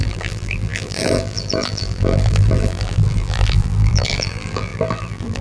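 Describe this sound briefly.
Crabs being cleaned by hand: shells and legs cracked and snapped off, giving scattered sharp clicks and snaps at an uneven pace.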